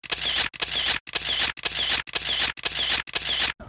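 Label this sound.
camera shutter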